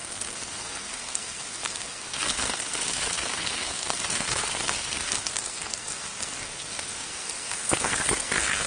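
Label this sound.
hiss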